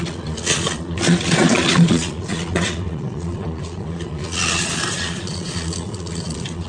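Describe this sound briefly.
Rice grains being scattered and swept by hand across a cardboard platform: a run of light clicks, rattles and scrapes, with some knocks from the cardboard being handled.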